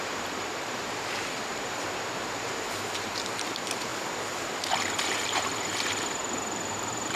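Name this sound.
water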